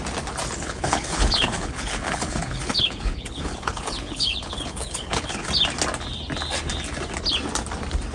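Wild birds chirping: short high notes, each falling in pitch, about one every one and a half seconds.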